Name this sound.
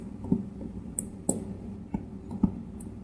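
stylus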